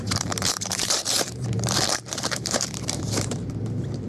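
A stack of Topps Chrome trading cards being shuffled by hand, the stiff cards slid and flicked one behind another: a rapid crackly rustle of clicks, loudest about two seconds in, thinning out toward the end.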